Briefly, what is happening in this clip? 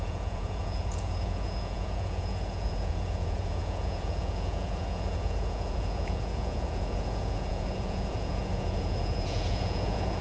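A lash-up of EMD and GE diesel freight locomotives (an SD70M-2, an SD60 and two C40-9Ws) rolls slowly past with a steady, heavy engine rumble. Over it runs a thin, steady high wheel squeal, and a handful of short, sharp high squeaks break in now and then.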